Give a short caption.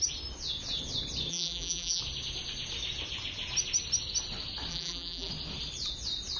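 Red canary singing a long, continuous rolling trill, broken several times by quick runs of sharp, loud chirps.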